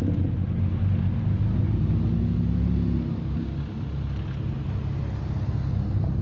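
Lamborghini Huracan's V10 engine running at low revs as the car rolls slowly, with a brief rise and fall in revs about one and a half to two and a half seconds in.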